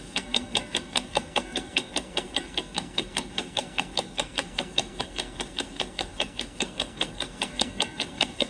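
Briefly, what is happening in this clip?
Clock ticking: a fast, even train of sharp ticks that runs on without a break, the ticking track of a countdown timer.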